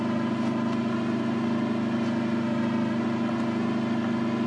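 Armoured mortar carrier's engine idling, a steady unchanging drone.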